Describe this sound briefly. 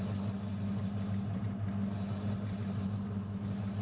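Metal lathe running steadily, turning a shaft down to size between centres.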